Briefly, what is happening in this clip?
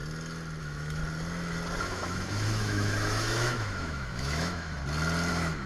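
1994 Suzuki Sidekick's four-cylinder engine revving hard as it churns through deep mud.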